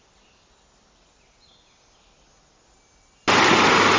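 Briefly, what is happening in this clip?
A bird singing two cascades of notes that fall in pitch, over a steady rushing outdoor noise that starts and stops abruptly.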